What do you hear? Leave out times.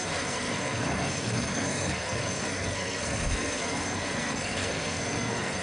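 Running tap water pouring onto soaked, foamy soap in a basin.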